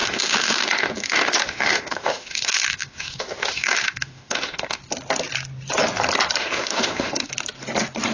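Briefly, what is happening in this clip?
Thin, brittle slices of soap crunched and crumbled between the fingers: dense, dry crackling in bursts, with short pauses between squeezes.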